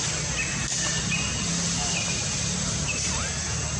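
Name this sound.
monkey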